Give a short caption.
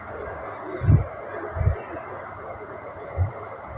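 A steady low hiss from the gas burner under a metal pot of frying masala, with a few soft, dull thuds scattered through as it is stirred with a ladle.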